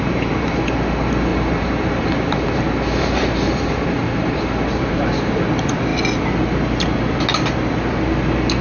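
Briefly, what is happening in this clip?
A metal pie server cutting a pie and lifting a slice onto a ceramic plate.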